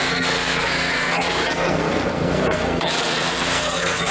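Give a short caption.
Pressure washer spraying: a steady hiss of water over the hum of its running engine.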